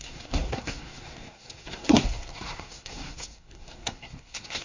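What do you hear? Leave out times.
Cardboard game box being opened by hand, with quiet scattered rustles and scrapes of the flaps and the clear plastic blister tray sliding and crinkling.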